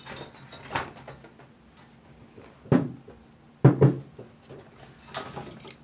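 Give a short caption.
Irregular knocks and clicks of hands working at a domestic knitting machine's metal needle bed and the knitted fabric on it, with a light rustle between strikes.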